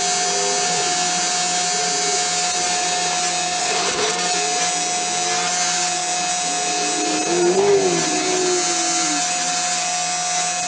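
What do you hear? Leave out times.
Electric bench buffer running with a steady motor whine, its cotton buffing wheel rubbing against a screwdriver's steel shank as the shank is polished. The rubbing note shifts as the shank is worked across the wheel.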